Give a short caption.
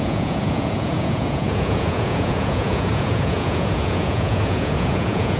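A small waterfall rushing steadily over tiered rock ledges into shallow pools, a continuous even roar of water.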